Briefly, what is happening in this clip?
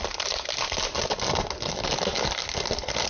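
Small clear plastic packaging bag crinkling continuously as fingers work it open to get the item out.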